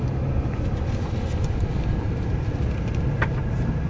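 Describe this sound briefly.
Dodge Grand Caravan minivan driving slowly, heard from inside the cabin.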